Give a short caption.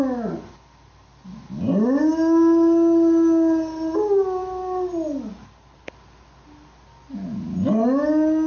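Coonhound howling three long howls in answer to police sirens.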